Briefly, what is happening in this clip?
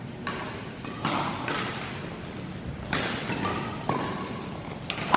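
Badminton rally: racquets striking the shuttlecock in about seven sharp, irregularly spaced hits, each ringing briefly in the large hall.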